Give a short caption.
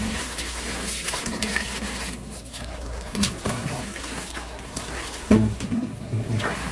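Cold tap water running into a stainless steel sink over a mesh strainer of blanched soybean sprouts as hands rinse them.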